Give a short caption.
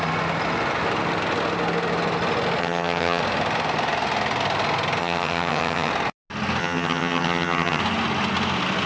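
Ulan infantry fighting vehicles passing close by in column, their diesel engines running steadily under load and their tracks rolling on the road.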